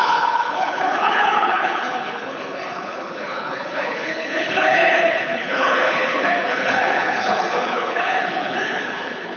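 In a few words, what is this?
buzzer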